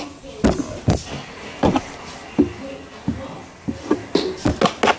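A string of sharp, irregular knocks and taps, a few spread out at first and then coming in a quick cluster near the end.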